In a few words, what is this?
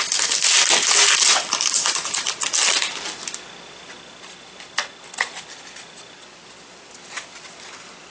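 plastic packaging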